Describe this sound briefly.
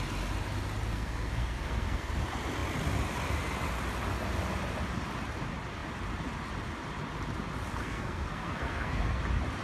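City street traffic with Tatra trams rolling along the rails and cars passing, a steady low rumble throughout.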